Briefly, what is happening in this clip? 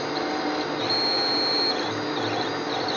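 Mendel Max 2.0 3D printer's stepper motors whining as it prints.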